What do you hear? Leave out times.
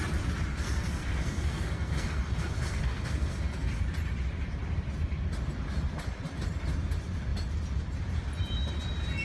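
Freight train of open-top hopper cars rolling past close by: a steady heavy rumble of wheels on rail with the clickety-clack of wheels over rail joints.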